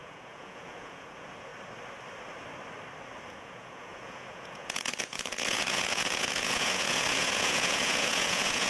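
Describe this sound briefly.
A 500-gram triple-jet fountain firework hissing as it sprays sparks.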